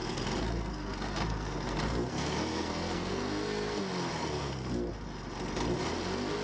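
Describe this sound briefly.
Go-kart engine running and being revved, between about 1,900 and 3,100 rpm.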